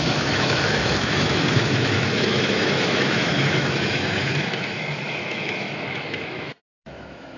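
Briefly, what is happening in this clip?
Standard-gauge Camelback model steam locomotive and wooden cars running on three-rail metal track: a steady rolling rumble of wheels on rails.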